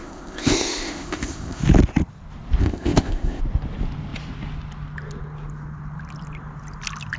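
Water splashing and sloshing around a small aluminum boat, with a loud knock about one and a half seconds in and a few lighter clicks after it. A faint steady low hum comes in over the last few seconds.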